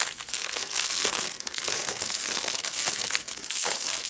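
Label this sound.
plastic packaging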